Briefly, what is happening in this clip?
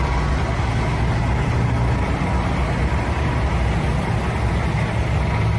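Diesel engine of a Peterbilt 579 semi tractor idling steadily.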